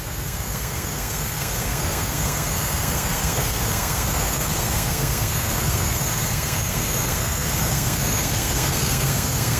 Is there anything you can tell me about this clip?
Soundscapes > Urban
AMBTraf-Samsung Galaxy Smartphone, CU Traffic, During Thunderstorm, Nighttime, Cars, Trucks, Brakes, Honks, Passes Nicholas Judy TDC
A traffic during a night thunderstorm. Cars, trucks moving with horns honking, brakes, passing and thunder rumbling, quiet insect noise and rain throughout.